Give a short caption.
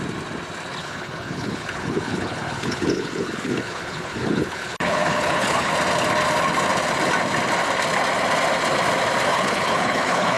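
Kubota DC-93 rice combine harvester running as it cuts, a steady engine and threshing-machinery drone with a steady whine.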